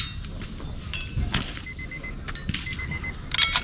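.22 LR rimfire rifle shot about a second in, followed near the end by a few sharp metallic clicks.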